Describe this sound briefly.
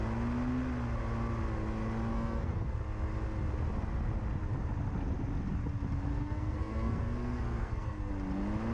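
Powered parachute's Rotax 503 two-stroke twin engine and pusher propeller running at low throttle while the cart rolls on the ground.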